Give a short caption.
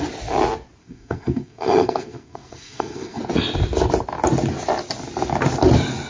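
Scissors cutting and scraping at a cardboard earbud box while hands rub and handle the packaging: irregular snips, scrapes and rustles with short pauses between them.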